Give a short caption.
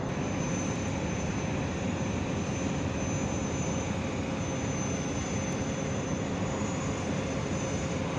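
Jet engines of an aerobatic formation, the Surya Kiran team's BAE Hawk jet trainers, flying the display overhead.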